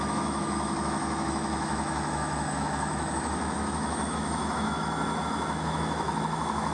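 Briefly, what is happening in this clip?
Class 158 Express Sprinter diesel multiple unit pulling away.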